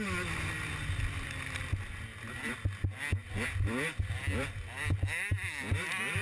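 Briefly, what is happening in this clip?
KTM 125 two-stroke motocross bike's engine, recorded on the bike, revving up and falling back again and again as it is ridden and shifted round the track.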